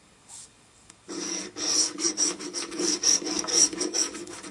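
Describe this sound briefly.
Scratch-off lottery ticket being scratched.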